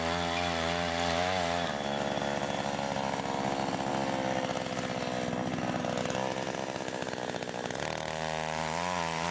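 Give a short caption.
Small petrol engine of a walk-behind mini rotary tiller running at high revs as its tines churn soil, the pitch wavering up and down under the changing load.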